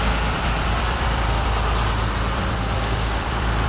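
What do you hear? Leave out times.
Fishing boat's engine droning steadily while under way, with a constant rush of wind and water.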